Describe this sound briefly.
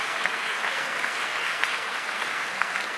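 Audience applauding with cheers and whoops.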